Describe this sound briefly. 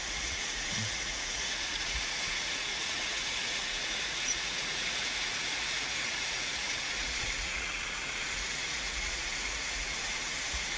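A fast-flowing creek rushing over rocky rapids, giving a steady hiss of whitewater, with a few short low thumps.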